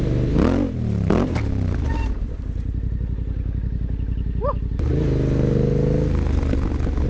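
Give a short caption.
Yamaha Ténéré 700's parallel-twin engine through an Akrapovič exhaust, heard from the rider's seat while riding.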